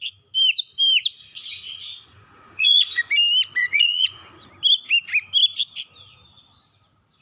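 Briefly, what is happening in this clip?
Oriental magpie-robin singing.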